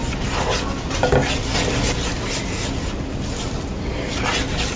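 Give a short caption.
A spatula stirring and scraping crumbled sausage and flour in a hot electric skillet, with irregular scrapes and taps against the pan over a light sizzle.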